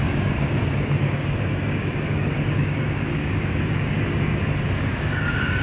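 Steady low mechanical hum, with a steady high-pitched tone coming in near the end.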